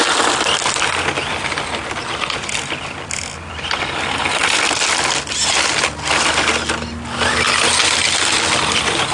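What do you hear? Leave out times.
Tamiya TT-01 electric RC car driving over loose gravel: the tyres crunch through the stones and pebbles clatter and rattle against the car.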